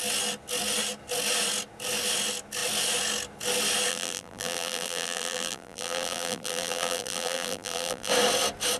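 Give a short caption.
Wood lathe turning a spinning block of wood while a hand-held turning tool cuts into it. The cutting comes in many short passes with brief pauses.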